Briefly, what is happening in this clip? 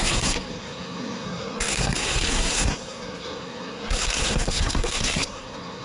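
Stick (shielded metal arc) welding of a lap joint between two thin reinforcing bars.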